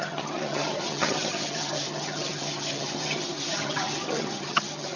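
Kitchen knife cutting and scraping along a parrotfish's thick scaled skin on a wooden cutting board: a steady rasping scrape, with a couple of sharp clicks.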